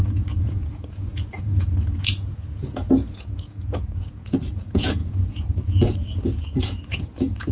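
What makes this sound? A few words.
chewing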